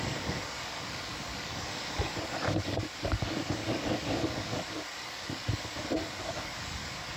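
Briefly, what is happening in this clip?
Steady hiss of control-room background noise with a faint steady hum, broken by a few soft low thumps.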